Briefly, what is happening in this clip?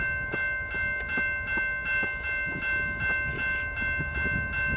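Approaching Canadian Pacific diesel locomotive sounding its multi-note horn in two long blasts.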